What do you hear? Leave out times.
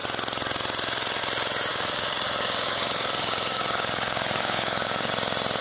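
A single-bucket milking machine's belt-driven vacuum pump running steadily with its drive motor, a dense mechanical whirr.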